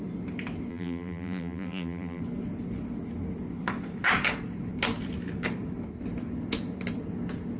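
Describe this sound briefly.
Banana-flower bracts being peeled and torn off by hand.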